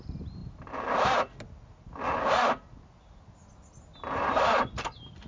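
A taxi engine being cranked on the starter in three short bursts about a second apart, and never catching. The engine has been run on milk and other liquids in place of oil, and it is failing to start.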